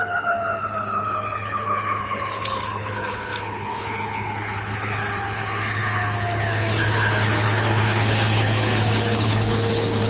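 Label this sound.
fire engine siren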